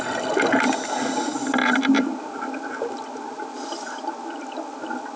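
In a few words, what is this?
bubbles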